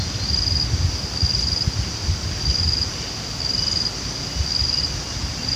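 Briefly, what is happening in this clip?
Steady high-pitched drone of insects.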